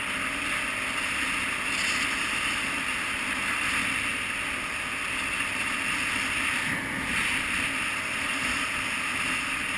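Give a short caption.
KTM 990 Adventure's V-twin engine running under way, mixed with heavy wind rush on the camera.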